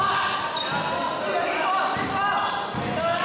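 Basketball being dribbled on a gym floor, with voices calling out across the court and short high squeaks, all echoing in a large indoor hall.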